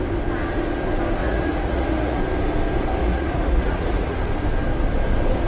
Xiaobitan Branch Line (Taipei Metro), Zoom H4n+ Soundman OKM II